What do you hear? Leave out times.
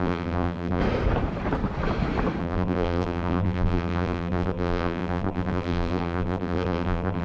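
Running footsteps on pavement: many quick, irregular footfalls from a group of runners, heard from a camera worn by one of them, with wind buffeting the microphone.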